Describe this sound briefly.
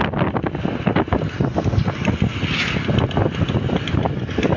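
Heavy wind buffeting on a phone microphone from the pillion seat of a moving motor scooter, with road and vehicle noise underneath.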